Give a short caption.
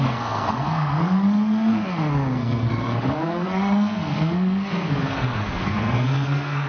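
Rally car engines at full throttle, among them a Lada saloon, with tyre squeal. The revs swing sharply up and down.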